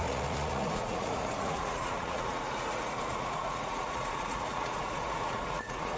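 Small vehicle engine running steadily while moving, heard from on board beneath its canopy.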